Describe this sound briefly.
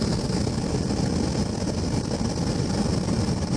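Steady rumble and hiss of travel at speed, from a road vehicle running alongside an electric commuter train.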